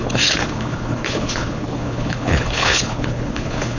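Paper code cards being handled and swapped in the hand: a few soft, brief rustles and scrapes of card stock.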